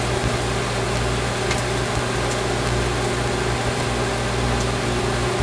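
Microwave oven running with a steady hum while squares of American cheese cook and bubble inside, with a few faint ticks.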